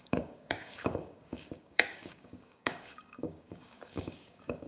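Wooden spoon stirring a crumbly ground-meat and feta filling in a stainless steel bowl: the spoon scrapes through the mixture and knocks against the metal bowl in irregular clacks, about one or two a second.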